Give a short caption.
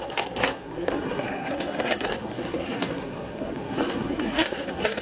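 Small machined metal parts clinking and rattling against each other and an aluminium tray as they are picked through, in irregular clusters of sharp clicks, over a steady low hum.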